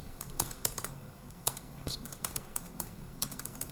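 Typing on a computer keyboard: a run of light key clicks at uneven intervals.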